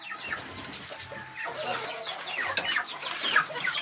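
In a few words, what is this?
rooster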